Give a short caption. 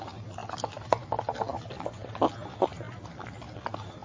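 Mother dog licking her newborn puppy.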